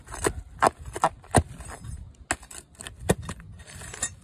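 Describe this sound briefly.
Flat steel pry bar scraping and clicking under an asphalt roof shingle as it is worked in to pry the shingle up, with frequent sharp knocks of metal on the shingle.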